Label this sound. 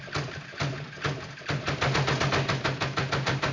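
go-kart engine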